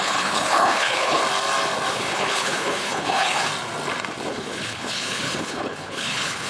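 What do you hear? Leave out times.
Several demolition-derby trucks' engines revving hard together, their pitch rising and falling again and again over a steady din.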